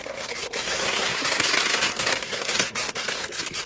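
Crinkling and tearing of a plastic-and-foil food pouch as hands pull it open, a dense crackle that is loudest in the middle.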